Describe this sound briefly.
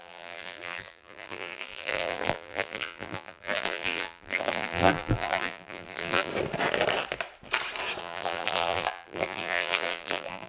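Latex twisting balloons rubbing against each other and being twisted as one is attached to a balloon figure: a continuous scratchy rubbing broken by many small clicks.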